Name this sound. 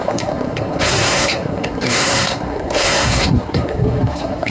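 cordless drill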